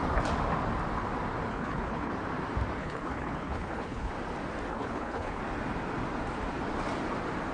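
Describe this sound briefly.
City street traffic noise.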